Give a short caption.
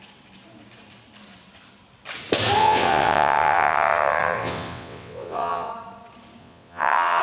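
Kendo fencers' kiai shouts, several loud drawn-out yells.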